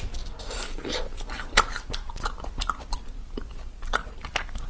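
Close-miked biting and chewing of a peach-shaped ice cream bar, eaten with its outer shell still on: irregular crunches and crackles as it is bitten and chewed.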